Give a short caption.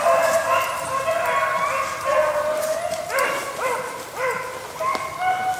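A pack of beagles baying as they run a rabbit's scent trail, several hound voices overlapping in a steady chorus of drawn-out, falling notes.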